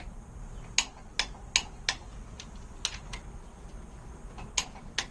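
Click-type torque wrench set to 46 ft-lb clicking while it tightens connecting-rod cap bolts: about eight sharp metallic clicks, mostly in pairs a few tenths of a second apart.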